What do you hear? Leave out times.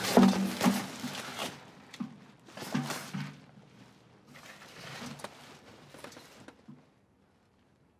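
Loose papers and debris rustling and scraping.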